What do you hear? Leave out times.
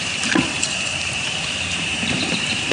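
A steady, high-pitched chorus of frogs chirping in the night.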